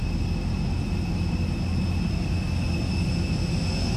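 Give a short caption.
Steady jet airliner noise on the apron.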